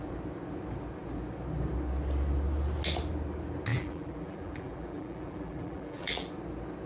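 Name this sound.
desoldering pump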